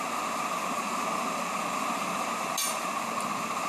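Steady background hum, like a room fan or air conditioner, with a single sharp click a little under three seconds in.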